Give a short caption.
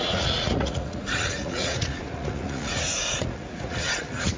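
Milking-parlour equipment clicking and knocking as a milking cluster is fitted to a cow's teats, over a steady machine hum.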